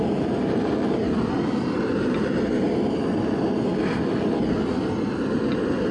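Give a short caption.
Handheld gas blowtorch flame burning steadily, scorching the wooden hatchet handle to darken it.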